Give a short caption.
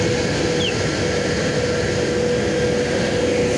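VL80 electric locomotive standing with its auxiliary machinery running: a steady, loud hum with a held mid-pitched tone.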